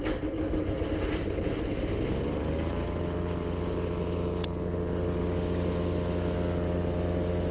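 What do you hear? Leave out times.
Wood chipper's gas engine running at speed while dried branches are fed in, with sharp cracking of wood being chipped.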